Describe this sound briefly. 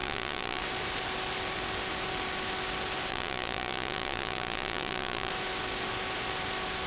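Steady electrical hiss with a faint hum of a few steady tones and nothing else, the noise of an empty audio channel.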